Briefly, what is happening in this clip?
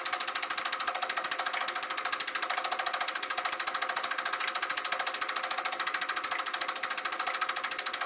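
Sankyo Dualux 1000 8mm movie projector running steadily: the rapid mechanical clatter of the film transport with a motor and fan whir.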